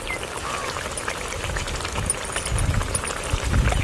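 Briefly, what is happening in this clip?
Tomato gravy sizzling and simmering in an iron kadai over a wood fire, with faint crackles.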